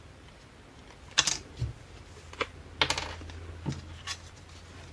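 A handful of light, irregular clicks and taps, with one dull thump about two seconds in, as a paper clip, paper cut-outs and small craft tools are handled and set down on a glass cutting mat.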